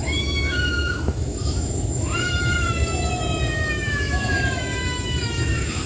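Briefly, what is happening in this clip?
Birds calling in a rural outdoor ambience.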